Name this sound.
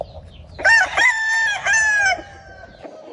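rooster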